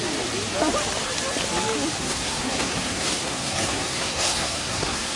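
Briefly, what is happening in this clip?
Indistinct chatter of many people's voices.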